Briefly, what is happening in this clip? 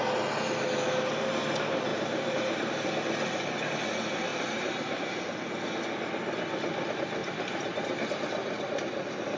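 Heavy earthmoving machines at work: the twin Detroit Diesel 4-71 two-stroke engines of Terex TS-14B scrapers running under load, along with a crawler dozer.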